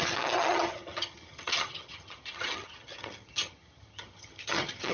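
A steel computer tower case being handled and its side panel slid off: a scraping rub about a second long near the start, then a few separate knocks and clicks.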